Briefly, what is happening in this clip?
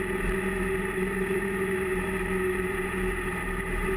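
Motorcycle engine running at a steady cruising speed, heard on board the moving bike, its pitch holding nearly level throughout.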